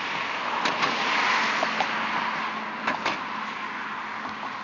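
Road traffic passing, a rush of car and tyre noise that swells in the first couple of seconds and slowly fades, with a few light clicks over it.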